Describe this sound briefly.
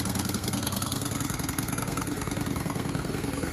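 Harley-Davidson Springer Softail's 88-cubic-inch V-twin idling steadily through Vance & Hines aftermarket exhaust pipes, just after starting.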